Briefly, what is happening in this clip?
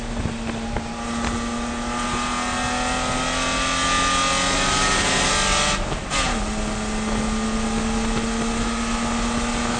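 Onboard sound of a Spec E30 BMW race car's straight-six engine at racing speed under load.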